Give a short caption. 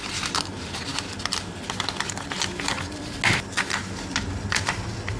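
Paper crackling and rustling in irregular small clicks as cut strips of a printed answer sheet are peeled and pulled out of it.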